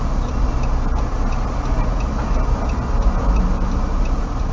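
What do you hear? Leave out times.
City traffic heard from inside a car's cabin.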